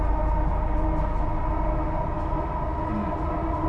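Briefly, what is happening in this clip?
Delhi Metro train running along elevated track, heard from inside the coach.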